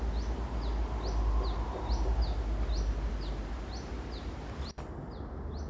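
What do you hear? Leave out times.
Brown-throated sunbird singing.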